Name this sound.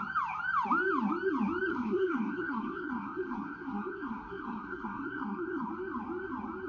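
siren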